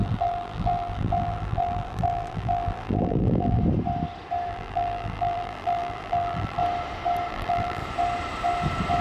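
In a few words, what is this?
freight train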